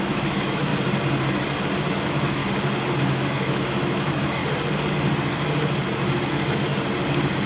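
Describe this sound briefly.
Kearney & Trecker K 2HL horizontal milling machine taking a heavy cut, its arbor-mounted cutter milling steadily through the workpiece under power table feed, at a 0.200-inch depth of cut and 3.5 inches per minute. The spindle drive makes a steady low drone, and the cutter's chip noise runs over it.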